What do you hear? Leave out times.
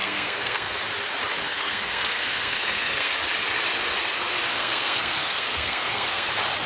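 N-gauge model trains running on the layout's track.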